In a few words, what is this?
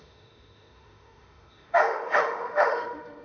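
dog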